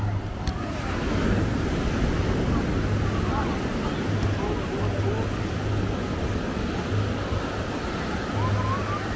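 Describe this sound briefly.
Beach ambience: steady surf washing onto the shore.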